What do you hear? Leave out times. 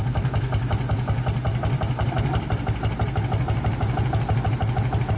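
Lanz Bulldog tractor's single-cylinder hot-bulb two-stroke engine running at low revs with a steady, rapid, even beat as it drives slowly on steel wheels.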